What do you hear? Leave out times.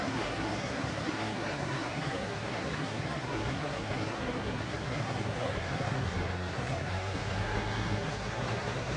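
Diesel engines of a KiHa 47/48 railcar set running with a steady low drone as the cars roll slowly past.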